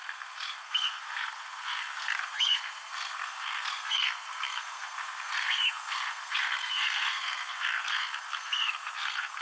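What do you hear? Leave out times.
African oystercatchers calling: many short, sharp piping calls, some louder than the rest, over the steady hiss of surf.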